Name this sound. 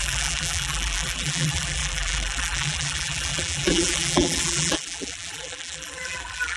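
frying food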